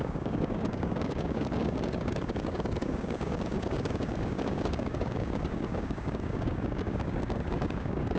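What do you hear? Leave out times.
Wind buffeting the microphone of a camera held out of a moving car's window: a steady, loud rushing rumble.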